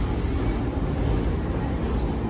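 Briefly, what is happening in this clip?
New York City subway (A) train rolling along an underground station platform as it pulls in, a steady, loud low rumble of wheels on track.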